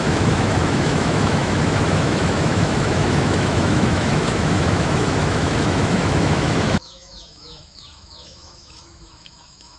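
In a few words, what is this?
rushing noise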